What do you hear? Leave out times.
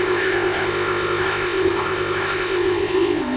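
Kawasaki race motorcycle's engine screaming at high revs, held steady near 13,000 rpm, with wind rush over the rider.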